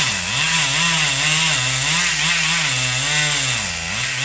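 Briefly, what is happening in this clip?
Husqvarna 395 two-stroke chainsaw running while cutting rubberwood logs. Its engine pitch repeatedly sags and climbs back up as it is throttled and loaded, with a few sharp drops in revs along the way.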